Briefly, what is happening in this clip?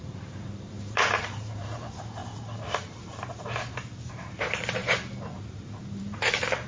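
Hands folding elastic binding along a fabric bra strap and fastening it with plastic sewing clips: scattered small clicks and rustles.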